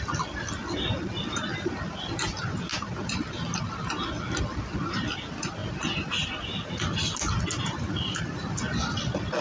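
Scattered small clicks and crackles from crispy fried food being handled and eaten, then louder crackling about nine seconds in as a battered onion ring is picked up from the tray.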